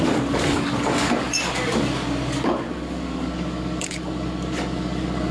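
A heavy machine's engine running steadily while wooden timbers crack, creak and knock for the first few seconds, and the engine note continues alone afterwards.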